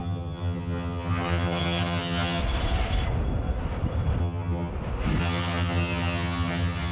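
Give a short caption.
Freight train of covered wagons rolling past at speed: a steady low rumble of wheels on the rails, with short high-pitched wheel squeals now and then.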